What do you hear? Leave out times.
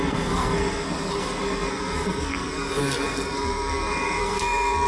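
Horror film score: a sustained, ominous drone over a low uneven rumble.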